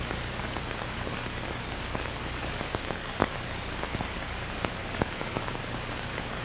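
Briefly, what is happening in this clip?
Soundtrack noise of an old film print: a steady hiss with a faint low hum, broken by scattered short clicks and pops.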